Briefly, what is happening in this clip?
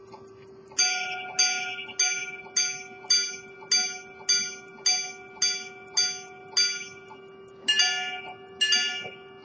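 Swiss quarter-repeating pocket watch from around 1900, movement open.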